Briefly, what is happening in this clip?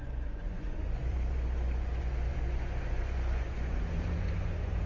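Small fishing boat's engine running under way, its pitch stepping up several times as the throttle is opened and the boat gathers speed, with rushing wind and water noise building.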